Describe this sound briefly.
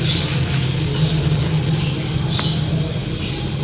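Dal batter patties frying in hot cooking oil in a pan: a soft, steady sizzle with scattered faint crackles, over a low steady hum.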